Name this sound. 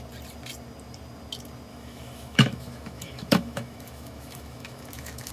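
bottle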